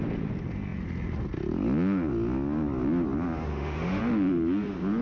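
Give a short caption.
Kawasaki motocross bike engine, heard up close from the rider's helmet, its pitch rising and falling again and again as the throttle is opened and shut and the bike shifts through the gears on a dirt track.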